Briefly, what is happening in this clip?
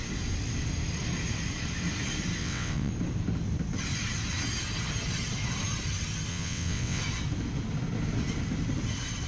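Double-stack container cars rolling past at close range: a heavy steady rumble of steel wheels on rail with a high squeal of wheels rubbing against the rails on top, the squeal easing off briefly a few times.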